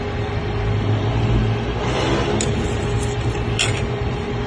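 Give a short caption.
A steady low mechanical hum.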